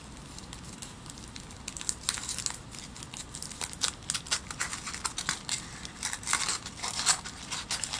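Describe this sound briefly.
Thin foil wrapper of a Furuta Choco Egg crinkling and tearing faintly as it is peeled off the chocolate egg by hand, in many small crackles.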